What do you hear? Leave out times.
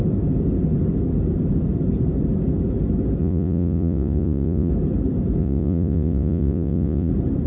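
Cabin noise of an easyJet Airbus A320-family jet on its takeoff roll: the engines at takeoff power and the wheels on the runway make a loud, steady low rumble.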